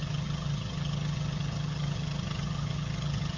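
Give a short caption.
An engine running steadily at an even speed.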